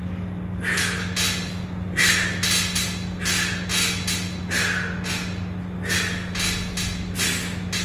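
A man's forceful, rhythmic breathing, quick sharp breaths through the nose and mouth, often in pairs, about one or two a second, paced by the effort of hanging knee raises, over a steady low hum.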